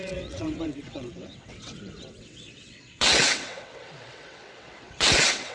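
Two rifle shots about two seconds apart, each a sharp crack with a short echo trailing off.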